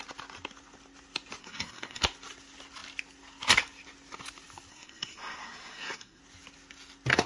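Hands opening the end flap of a paperboard box and sliding out a knife and sheath sealed in a clear plastic bag: soft rustling and scraping of card and plastic, with three sharp clicks about two, four and seven seconds in.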